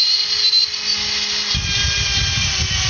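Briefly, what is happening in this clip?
Dremel flexible-shaft rotary tool running with a small burr, cutting oil grooves into a babbitt bearing shell: a steady high whine whose pitch dips and wavers as the burr bites into the soft metal.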